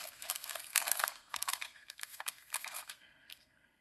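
Parchment paper crinkling and rustling in quick irregular crackles as hands handle it and peel soft dough scraps away from cut crackers, dying away about three seconds in.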